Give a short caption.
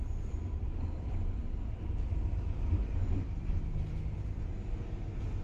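MTR Kwun Tong line Metro-Cammell M-Train running, a steady low rumble heard from inside the car.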